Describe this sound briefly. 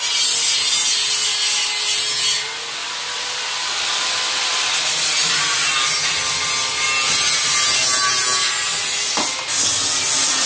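Wooden railing balusters being sanded: a steady rasping scrape with a faint whine that rises and falls, broken by several short pauses.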